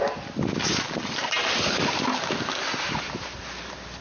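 Scattered light knocks and clatter of a plastic bucket of wet concrete being settled onto the metal pan of a spring dial scale. The noise dies down near the end.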